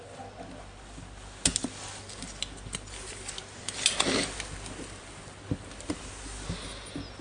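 Small clicks and scrapes from desoldering the old motor's wire joints in a drill housing, with a soldering iron and a desoldering pump. There is a sharp click about one and a half seconds in, and a cluster of clicks and scraping around three and a half seconds in.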